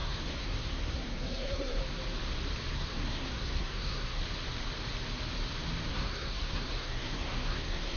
Sec., Dunhua S. Rd., Da’an Dist., Taipei City - Fountain
In the Plaza, Outside shopping mall, Taxi call area, Fountain, Traffic Sound
Sony PCM D50+ Soundman OKM II
Taipei City, Taiwan, May 2012